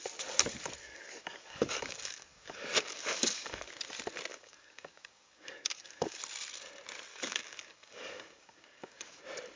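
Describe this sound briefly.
Irregular rustling, crinkling and crunching of an airsoft player moving over dry brush, plastic sheeting and debris, with scattered sharp knocks of gear against cover.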